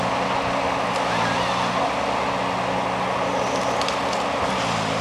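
Ponsse forest harvester's diesel engine running steadily, with its hydraulics under load as the boom-mounted harvester head works a tree. A few short sharp cracks come about four seconds in.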